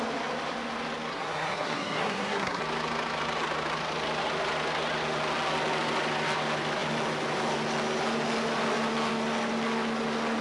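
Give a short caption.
Helicopter circling low overhead.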